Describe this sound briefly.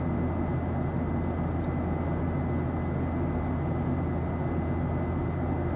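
Boeing 737-800 cabin noise: its CFM56-7B engines' steady drone with airflow rush, and a thin high whine over them.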